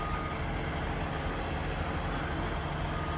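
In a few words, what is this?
excavator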